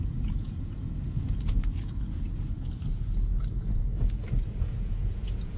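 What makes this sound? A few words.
car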